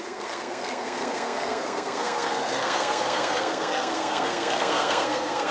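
The field of NASCAR Sprint Cup stock cars and their V8 engines accelerating past in a pack at the race start. It is a dense mass of overlapping engine notes that grows louder and falls in pitch as each car goes by.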